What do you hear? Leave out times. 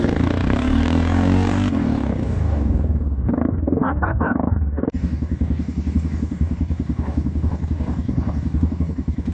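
ATV engines revving hard through mud and water, rising and falling in pitch, over several edited clips.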